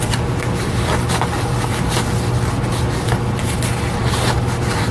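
Small paper cards rustling, faint crisp ticks as they are handled and slid into a paper pocket, over a steady low hum.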